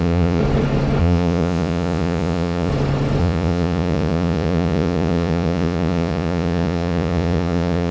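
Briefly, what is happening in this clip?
A vehicle engine idling.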